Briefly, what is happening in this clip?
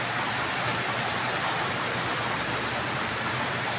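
Heavy rain falling steadily: an even, unbroken hiss.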